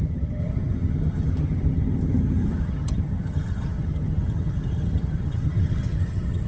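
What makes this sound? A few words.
car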